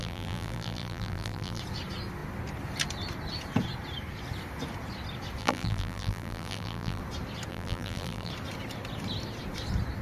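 Small birds chirping on and off, with a handful of sharp clicks and knocks from hand-tool work at a car's bare rear wheel hub.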